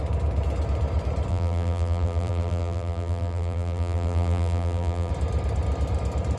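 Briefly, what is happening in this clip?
Canadian Pacific diesel-electric locomotives rolling slowly past close by: a steady low engine drone under a fast, even mechanical rattle.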